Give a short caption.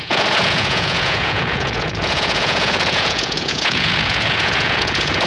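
Battle sound: machine guns firing in rapid bursts amid heavy gunfire and explosions, one dense and continuous din.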